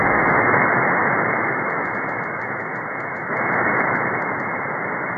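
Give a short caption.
Shortwave receiver static on 4625 kHz, the Russian buzzer's frequency.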